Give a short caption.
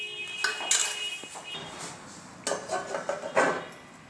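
Steel plate clanking against a steel kadhai as it is set on as a lid.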